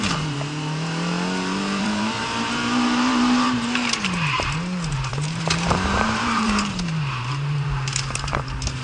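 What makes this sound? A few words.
car engine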